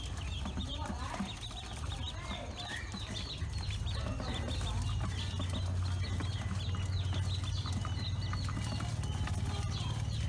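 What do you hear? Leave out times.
A group of Pekin ducklings peeping without pause, a dense chorus of short, high cheeps.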